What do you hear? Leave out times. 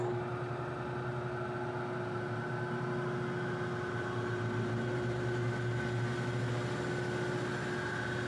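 Jet J-2221VS 20-inch variable-speed drill press winding down after being switched off.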